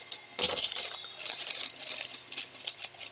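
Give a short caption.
Small plastic packets of diamond painting drills crinkling and rustling as they are handled.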